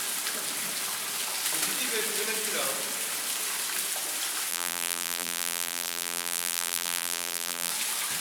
Mériel, France - Around the Source in a undergroud Quarry
Il y a une source dans les carrières abandonnées d'Hennocque, nous essayons de trouver notre chemin à travers les couloirs inondés.
Some of the tunnels of the abandonned Quarry Hennocque are flooded.
We are trying to find our way around the water source.
/zoom h4n intern xy mic